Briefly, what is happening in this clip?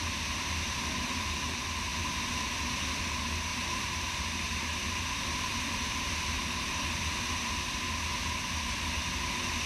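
Sonex light aircraft's engine and propeller running steadily in flight, heard from a camera mounted under the wing: a loud, unchanging drone with a steady whine over a rush of noise.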